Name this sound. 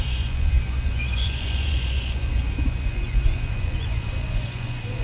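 wind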